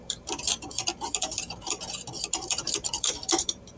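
A long thermometer stirring inside a test tube, rapid irregular clinks and ticks as it knocks against the tube's walls, stopping abruptly at the end as the thermometer is lifted out.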